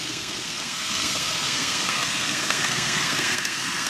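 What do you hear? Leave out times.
TOMIX N-gauge JR 185-0 series model electric train, 15 cars, running on curved track.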